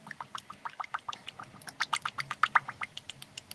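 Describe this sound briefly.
Engine oil glugging out of a 5-litre can into a funnel: a fast, irregular run of gurgles as air bubbles back into the can.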